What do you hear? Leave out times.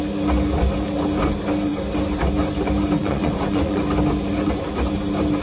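Samsung front-loading washing machine's drum turning in a wash tumble.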